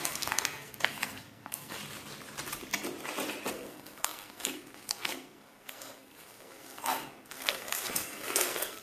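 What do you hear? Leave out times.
Hands kneading and poking a large lump of slime mixed with clay and floam beads: a dense, irregular run of small sticky pops and crackles as fingers press into the slime and pull out of it.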